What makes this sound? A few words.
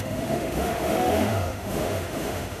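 scooter engine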